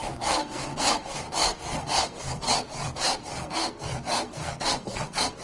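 Brass-backed tenon saw cutting a kerf into a small wooden clamp jaw, in steady, even strokes of about two a second. This is the kerf that lets the jaw flex, sawn from the second side to even out the cut.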